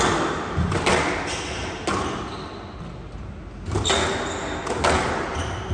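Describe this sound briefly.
A squash rally.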